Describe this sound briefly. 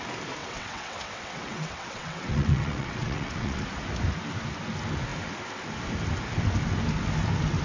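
Heavy rain pouring onto a flat concrete rooftop with standing water: a steady hiss of rain on water and concrete.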